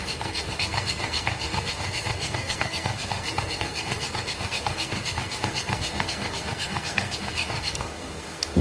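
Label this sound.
dog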